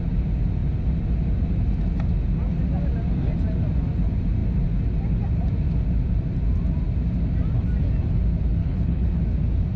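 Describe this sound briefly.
Jet airliner cabin noise during the descent to land: a steady, deep rumble of the engines and rushing air, heard from a window seat.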